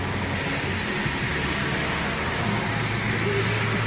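Steady road and engine noise heard inside a car's cabin, with a low engine drone underneath.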